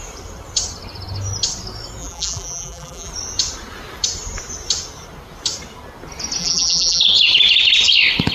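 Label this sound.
animal calls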